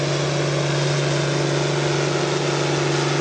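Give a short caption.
Farm pulling tractor's diesel engine working at full load as it pulls the sled, loud and steady.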